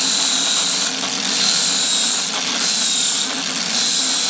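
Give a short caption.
Bosch X-LOCK angle grinder with a 120-grit flap disc, running and grinding a chip on a circuit board down layer by layer.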